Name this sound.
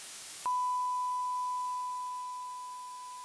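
test tone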